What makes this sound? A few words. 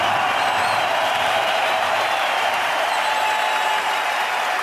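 applause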